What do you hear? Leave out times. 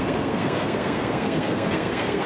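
Freight cars rolling past close by: a loud, steady noise of steel wheels running over the rails, unbroken throughout.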